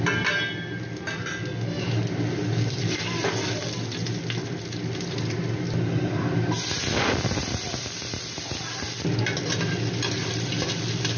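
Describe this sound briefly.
Whole spices (cumin seeds, dry red chillies, bay leaves) sizzling in hot mustard oil in a pressure cooker, stirred with a metal spoon that clinks against the pot.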